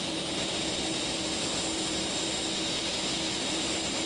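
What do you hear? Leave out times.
Boeing 747-8 freighter's four GEnx turbofans running at taxi power: a steady rushing jet noise with a thin high whine and a low hum.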